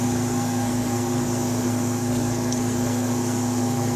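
3D printer's two stepper motors on a slow move, driven at 2 A RMS by TMC2660 drivers, together with a small 40 mm cooling fan: a steady hum made of several steady tones over a faint hiss. Two faint ticks come a little past halfway.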